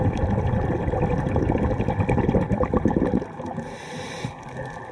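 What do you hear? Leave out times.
Scuba diver breathing through a regulator, heard underwater.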